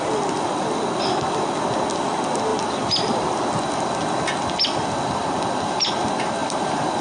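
Three short, high ticks spread over a few seconds from a dark-eyed junco at a metal hopper bird feeder, over a faint steady outdoor hiss.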